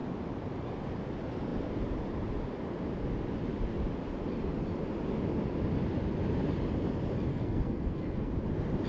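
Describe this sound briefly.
Surf breaking over a shallow rock reef and washing up a sandy beach: a steady, unbroken wash of waves.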